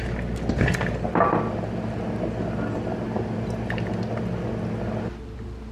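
Kitchen tongs tossing salad leaves in a stainless steel mixing bowl, with a sharp metal clink about one and a half seconds in, then chicken soup being ladled into a small bowl.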